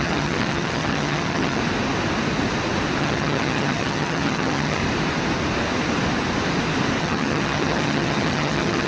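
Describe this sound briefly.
Whitewater of the Brooks River rushing steadily below the falls, an even, unbroken roar of churning water.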